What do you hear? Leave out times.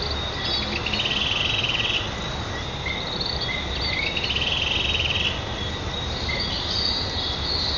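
Rainforest ambience: a steady high insect drone.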